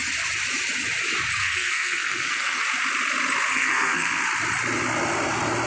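A Hino coach driving slowly past on a ferry's steel ramp: a steady hissing rush, joined about four and a half seconds in by the low hum of its engine as the rear of the bus draws level.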